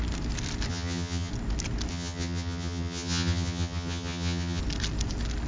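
Clear plastic packaging sleeve crinkling and crackling as it is handled and pulled open, a run of irregular small crackles.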